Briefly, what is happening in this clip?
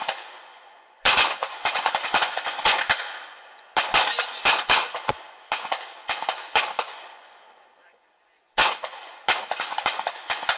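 Many pistols firing along a shooting line, among them a 9mm SIG P210: dense, irregular, often overlapping shots, each trailing off in an echo.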